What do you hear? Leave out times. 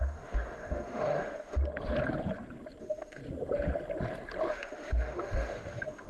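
Dog paddling and splashing in a swimming pool, heard underwater through a camera's waterproof housing.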